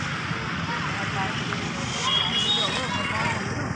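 Busy street-market din: many voices talking over each other at once, with a steady traffic rumble underneath and no one voice standing out.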